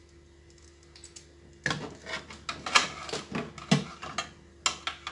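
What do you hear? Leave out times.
A quiet stretch.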